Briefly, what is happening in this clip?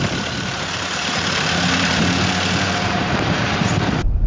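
Pickup truck driving slowly. There is a steady rushing of wind and tyre noise on a microphone held outside the truck.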